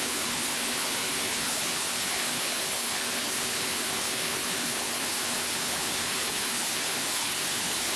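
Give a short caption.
Small Honda engine-driven water pump running at a steady speed, powering a highbanker sluice. Over it.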